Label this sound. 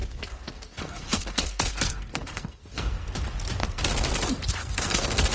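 blaster fire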